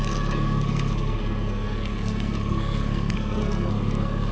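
Boat's outboard motor running steadily at slow trolling speed, with a steady whine over its low hum and scattered light clicks.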